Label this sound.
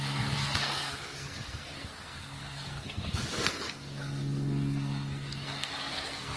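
waves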